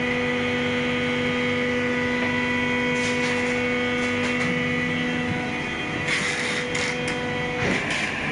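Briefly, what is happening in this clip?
Plastic injection moulding machinery running steadily.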